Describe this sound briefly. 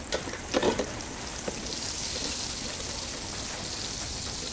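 Hot oil sizzling in a stainless steel pot as chopped ingredients fry.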